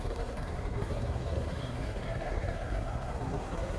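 Honda NX500's 471 cc parallel-twin engine running steadily, heard with a heavy low rumble on the microphone.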